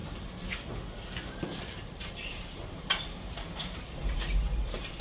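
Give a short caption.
Scattered light clicks and taps.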